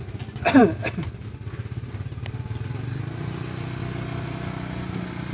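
Hino 500 truck's diesel engine running steadily, a little fuller from about three seconds in. A brief loud falling sound cuts across it about a second in.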